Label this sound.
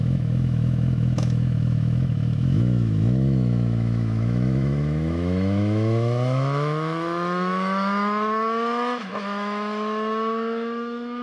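motorcycle engine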